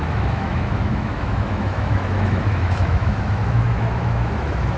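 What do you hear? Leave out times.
A road vehicle passing by.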